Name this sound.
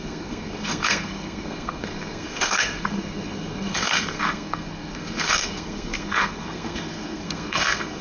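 okra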